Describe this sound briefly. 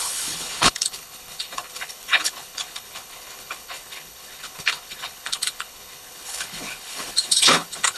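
Hands taking parts off a benchtop milling machine: scattered light clicks and knocks.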